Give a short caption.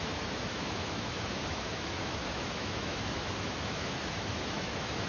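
Mountain waterfall pouring steadily: an even, unbroken rush of falling water that does not change in level.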